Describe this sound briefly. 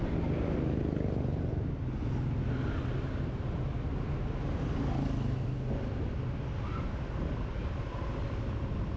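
Motorcycle engine running steadily while under way.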